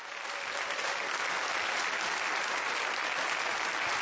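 A congregation applauding, a dense steady clapping that fades in over the first second. A low bump sounds near the end.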